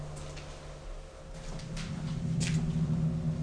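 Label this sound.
footsteps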